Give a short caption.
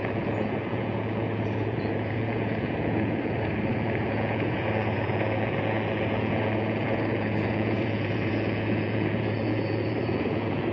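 Helicopter hovering, a steady unbroken drone with a strong low hum.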